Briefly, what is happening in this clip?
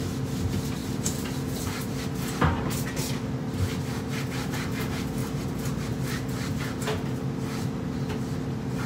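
Cloth wiping kitchen cabinet doors and handles.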